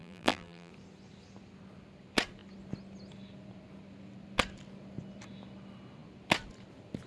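Fishing line on a baitcasting rod jerked against a snagged lure, giving four sharp snaps about two seconds apart, with a few fainter ticks between them.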